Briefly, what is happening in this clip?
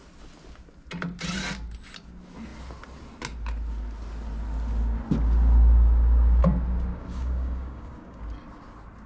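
Sharp metal clanks, knocks and scraping as the clutch unit of a Deutz DX90 tractor is worked loose and lifted off the flywheel by hand.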